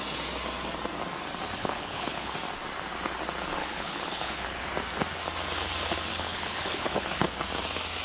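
Handheld smoke grenade burning with a steady crackling hiss, with a few sharp snaps mixed in.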